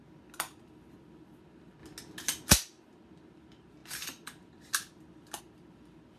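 Sharp metallic clicks and clacks of a carbine being handled and its action worked by hand, about seven or eight in all, with one heavier clack a little over two seconds in.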